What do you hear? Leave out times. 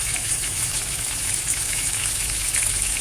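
A salted fish frying in shallow oil in a nonstick pan: a steady sizzle dotted with fine crackles of spitting oil.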